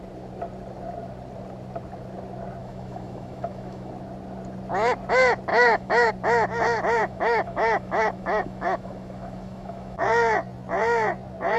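Live decoy hen duck quacking: a rapid run of about a dozen quacks, loudest at first and fading, about four and a half seconds in, then three slower, drawn-out quacks near the end. This is the calling a live decoy duck makes to draw wild drakes in.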